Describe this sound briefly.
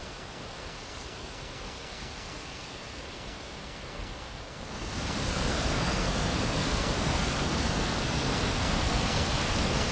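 Steady rushing noise of falling water from a waterfall.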